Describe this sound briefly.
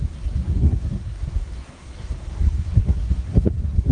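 Wind buffeting the microphone: a loud, uneven low rumble that rises and falls.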